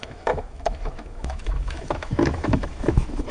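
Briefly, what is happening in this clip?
Irregular clicks, knocks and rustling from plastic wiring-harness connectors and cables being plugged into the back of a JVC double-DIN car radio.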